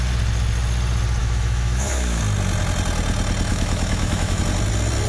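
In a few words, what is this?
car engine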